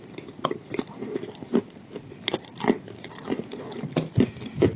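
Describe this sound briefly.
Close-miked biting and chewing of dry edible clay: crisp, irregular crunches as pieces are bitten off and ground between the teeth.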